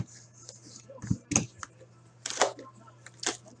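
Box cutter slicing the plastic shrink-wrap on a sealed card box, then the wrap being torn and pulled off in several short crackling rips, the loudest about two and a half seconds in.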